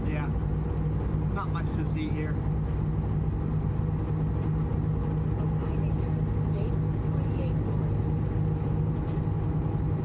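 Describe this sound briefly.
Steady engine and road noise heard inside the cabin of a moving vehicle, a constant low hum that holds even throughout.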